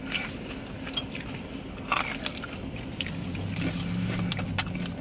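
Close-up eating sounds: chewing and biting into food, with scattered small crunches and a louder crunch about two seconds in.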